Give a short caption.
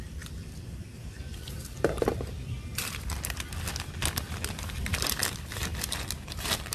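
Clear plastic bag crinkling as it is handled and opened.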